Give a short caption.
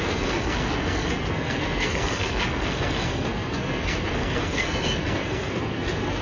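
New York City subway train of stainless-steel cars running past the platform: a loud, steady rumble and clatter of wheels on rails.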